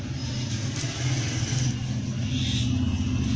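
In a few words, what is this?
rumble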